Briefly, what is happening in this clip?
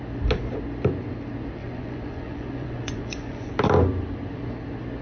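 Small steel thread snippers cutting sewing thread: two quick sharp snips.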